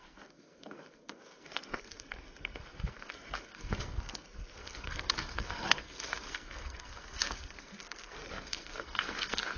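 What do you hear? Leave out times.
Mountain bike riding down a rocky, leaf-strewn dirt trail: tyres crunching over dry leaves and loose stones, with dense clicks and rattles from the bike over the bumps.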